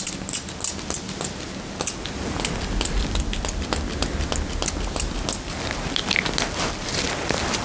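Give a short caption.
A person's bare back being wiped and rubbed down to clean off skin-marker ink from back mapping. The rubbing is soft and uneven.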